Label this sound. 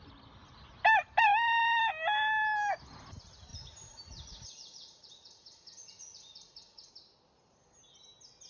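rooster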